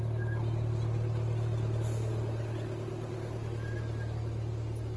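Engine of a C.P. Huntington miniature park-train locomotive, a steady low drone as it runs past at close range. It is loudest in the first couple of seconds as the locomotive goes by, then eases slightly as the passenger cars follow.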